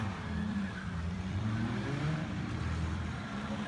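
Engines of several battered race cars running together, their notes overlapping and rising and falling as they rev.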